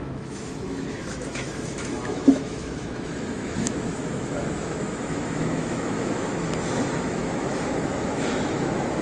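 Tower crane cab noise: a steady mechanical rumble and hum as the crane runs and swings, growing slightly louder. A sharp click comes about two and a half seconds in and a smaller one a second later.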